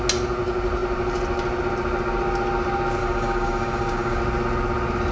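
Woodward Fab Super Bead bead roller's electric power unit running steadily, driving the dies as sheet steel is fed through to roll a bead. A steady motor hum, with one sharp click shortly after the start.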